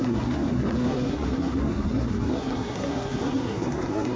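Motorboat engine running steadily as the boat moves along, a constant low hum with hiss over it.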